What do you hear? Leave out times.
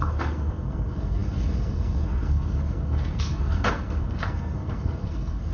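A few short knocks and clicks as a worker steps up an aluminium stepladder.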